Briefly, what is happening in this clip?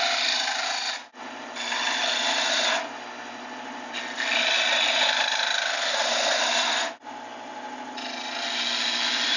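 A turning tool cutting a small wooden knob spinning on a wood lathe.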